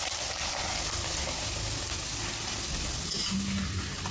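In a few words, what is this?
frying food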